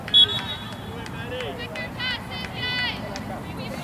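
Distant, high-pitched shouts and calls from players and spectators across a soccer field, over steady open-air background noise, with a brief loud high-pitched sound about half a second in.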